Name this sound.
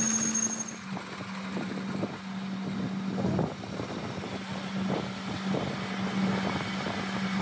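machine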